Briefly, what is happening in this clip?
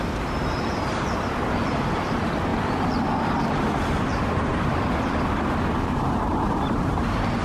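Steady outdoor rushing noise.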